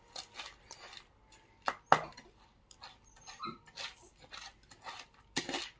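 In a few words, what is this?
spoon and bowl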